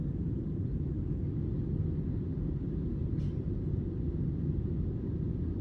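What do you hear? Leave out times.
Steady low cabin roar inside an Airbus A320 in flight: engine and airflow noise heard from a window seat.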